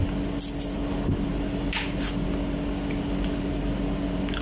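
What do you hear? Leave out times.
Bananas being eaten and peeled in a hurry.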